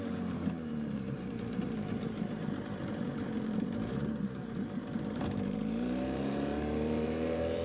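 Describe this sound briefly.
1970s Vikhr-20 two-cylinder two-stroke outboard motor starting up and revving up and down briefly.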